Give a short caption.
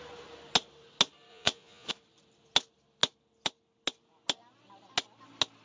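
Hand hammer striking a steel knife blank on a steel post anvil.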